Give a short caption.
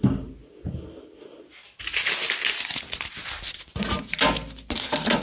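Hands handling a mailbox and its lid: rustling and scraping, broken by several sharp clicks and knocks.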